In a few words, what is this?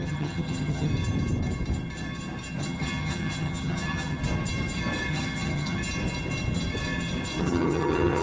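steam whistle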